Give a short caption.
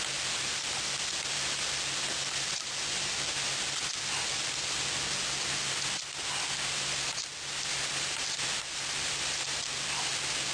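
Large fixed-blade Fox ST3-F knife cutting into a wooden branch.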